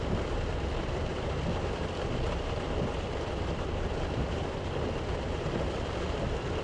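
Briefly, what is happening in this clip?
Steady wind buffeting the microphone outdoors: a continuous low rushing rumble with no distinct events.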